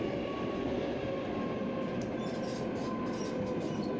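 Moscow Metro Rusich (81-740/741) train running, heard from inside the car: a loud, steady rumble of wheels and running gear, with a faint whine that slowly falls in pitch.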